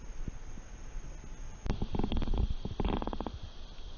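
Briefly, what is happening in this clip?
Spinning reel being cranked.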